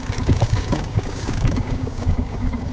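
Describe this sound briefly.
Mountain bike riding down a rocky trail.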